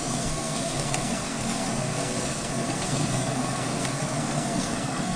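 Tri-tip roast searing on a sear grate over hot charcoal in a Weber kettle grill: a steady, loud sizzle with a few faint pops.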